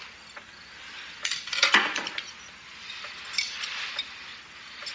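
Knives and forks clinking and scraping on china dinner plates: scattered small clicks with short scrapes, the loudest cluster about two seconds in.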